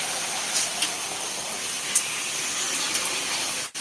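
Steady hiss of a busy street-food stall, with food sizzling on the hot counter and faint clicks of utensils over market bustle. The sound cuts out for an instant near the end.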